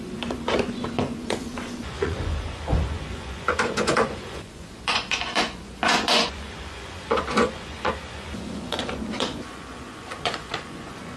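Irregular sharp clicks and knocks over a low hum, the loudest about five and a half seconds in: handling noise from a jack plug being worked into an archtop electric guitar's output jack.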